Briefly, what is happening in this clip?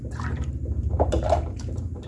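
Hot milk being scooped with a steel ladle from a steel pot and poured into a bowl: liquid splashing and trickling, with a few sharp knocks of the ladle against the metal rims.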